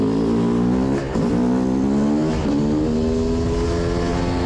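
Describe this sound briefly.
Yamaha YZ250 two-stroke engine accelerating hard through the gears.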